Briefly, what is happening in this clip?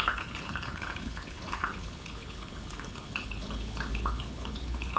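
An Aeropress coffee maker being handled and its plunger pressed down into a glass carafe: small clicks and knocks of plastic and glass, with liquid trickling and a hiss. A few short high beeps come through.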